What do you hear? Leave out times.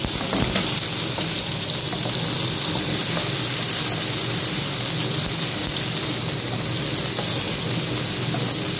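Onion, garlic and tomato sautéing in hot oil in a frying pan: a steady sizzle with scattered small crackles, stirred now and then with a wooden spatula.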